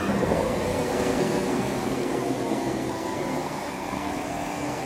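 Steady rumbling, hissing ambience aboard a boat dark ride, with a few faint held low tones underneath.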